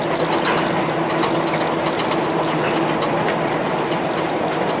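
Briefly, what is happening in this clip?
A car driving at road speed, heard from inside the cabin: a steady mix of engine and tyre road noise with a low, even hum.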